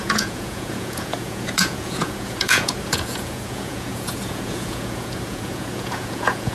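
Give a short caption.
Hard plastic clicking and tapping as a Starbucks JNM tumbler and its flip-top lid are handled and opened: scattered sharp single clicks.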